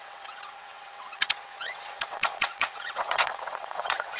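Sharp knocks on the wooden framing beams: a quick run of four loud ones about two seconds in, a few more soon after and a last one near the end, with faint squeaks and creaks in between.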